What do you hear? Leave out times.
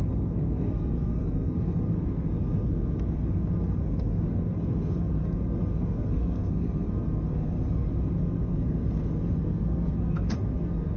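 Airbus A320's jet engines at takeoff thrust, heard from inside the cabin through the takeoff roll and climb-out.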